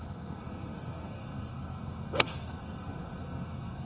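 A golf club strikes the ball in a full swing: one sharp crack a little past halfway, over a steady low outdoor rumble.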